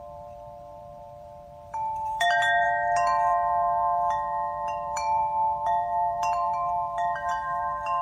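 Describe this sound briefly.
Small chime bells ringing, several clear notes held and slowly fading.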